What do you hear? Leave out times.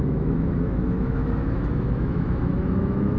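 Motorcycle engine running as the bike pulls away slowly through traffic, its pitch rising steadily.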